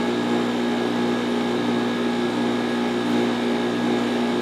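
Steady hum of electrical or mechanical room equipment: a constant low drone with an even hiss, unchanging throughout.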